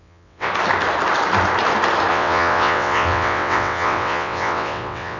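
Congregation applauding a choir's anthem, starting suddenly about half a second in after near silence with a faint hum, and thinning out near the end.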